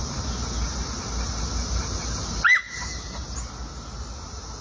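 A pit bull-type dog gives one short bark about halfway through, its pitch rising and falling.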